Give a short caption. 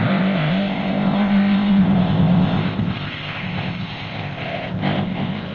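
Several demolition derby cars' engines revving, their pitch rising and falling.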